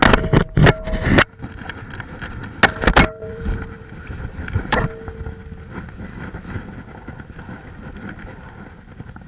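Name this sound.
fishing reel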